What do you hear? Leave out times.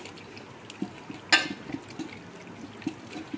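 A hand mixing raw chicken into a yogurt-and-spice marinade in a metal pot: wet squelching.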